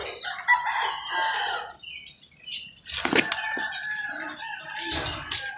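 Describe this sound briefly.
Chickens clucking with a rooster crowing, over a steady high hiss and a few handling clicks.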